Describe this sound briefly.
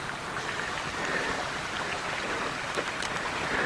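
Footsteps and faint clicks of a hiker walking a rocky mountain path, over a steady rushing background hiss.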